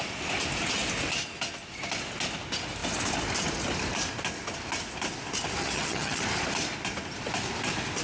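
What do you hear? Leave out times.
Freight train boxcars rolling past close by: steel wheels clacking rapidly over the rail joints amid a steady rolling rumble.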